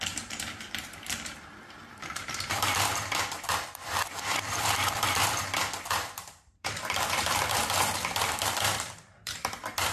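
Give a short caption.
Marbles rolling and clattering along wooden spiral tracks and plastic marble-run chutes.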